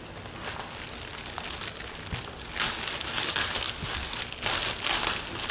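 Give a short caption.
Plastic wrap and bubble wrap crinkling and rustling in repeated swells as a large wrapped cabinet is handled and pulled from its cardboard box, with an occasional knock.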